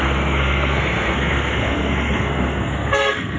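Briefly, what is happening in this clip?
Heavy diesel trucks, a Hino container tractor among them, running close by on the highway with a deep engine drone and tyre noise.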